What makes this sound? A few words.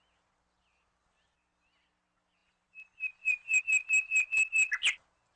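bird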